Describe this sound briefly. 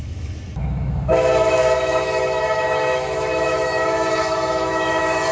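Freight diesel locomotive's multi-chime air horn sounding over the low rumble of the train: a few short blasts.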